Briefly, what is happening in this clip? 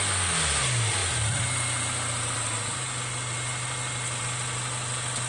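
1995 Honda Prelude's four-cylinder engine revved in a series of quick throttle blips.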